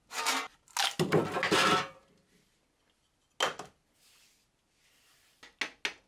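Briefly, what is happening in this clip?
Dense scraping and rubbing on the rough, bark-covered end of a carob log.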